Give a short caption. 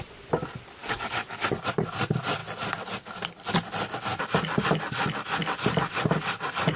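A red onion being grated on a handheld metal grater.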